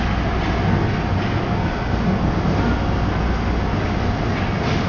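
Ice arena ambience during a youth hockey game: a steady rumble with the noise of play on the ice. Near the end, a short high steady tone rises above it for under a second.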